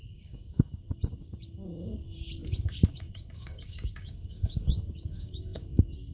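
Baby chicks peeping: many short, high cheeps in quick succession, getting much busier about two and a half seconds in. A loud thump right at the start and a few soft knocks are heard along with them.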